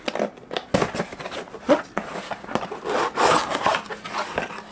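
A cardboard book subscription box being pulled open by hand: scraping, tearing and rustling of cardboard and paper packaging, with a loud burst of rustling about three seconds in.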